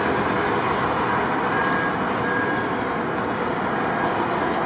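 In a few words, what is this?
traffic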